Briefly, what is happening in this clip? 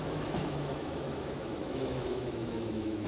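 Moscow Metro train pulling into a station and braking. The whine of its traction motors falls steadily in pitch as it slows, over the clatter of wheels on the rails.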